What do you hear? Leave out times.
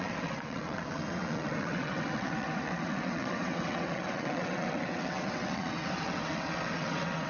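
New Holland TM140 tractor's diesel engine running steadily at working revs, driving a Shelbourne hedge cutter as it trims along a roadside hedge.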